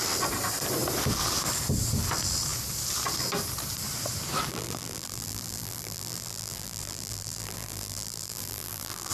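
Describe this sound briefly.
A few faint knocks and light clicks as a wooden barn-style door on strap hinges is swung open, over a steady high hiss.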